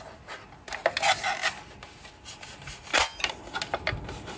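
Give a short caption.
Hands handling a Hello Kitty toy cash register's plastic parts and paper play money.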